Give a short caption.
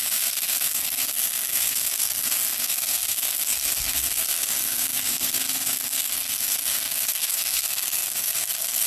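King mackerel steaks frying in butter in a nonstick pan: a steady sizzle with fine crackles throughout.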